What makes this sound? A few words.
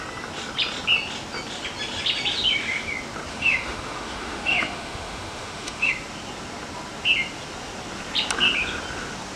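bird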